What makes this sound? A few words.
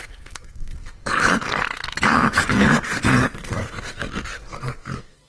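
dog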